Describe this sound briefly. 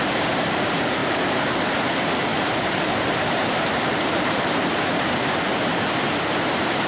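Tidal rapids rushing steadily: a large standing wave of whitewater breaking without pause on an extra-large flood tide.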